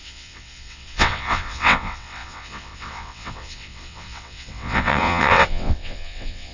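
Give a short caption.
Speargun fired underwater.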